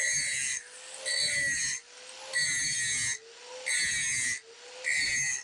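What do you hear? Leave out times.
WEN 4-1/2" angle grinder running free with nothing to grind.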